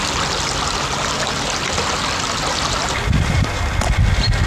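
Small shallow stream running over stones: a steady, even rush of water. From about three seconds in, irregular low bumps join it.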